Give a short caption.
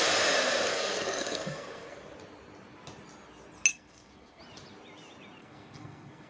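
Electric hand mixer whipping cream in a glass bowl.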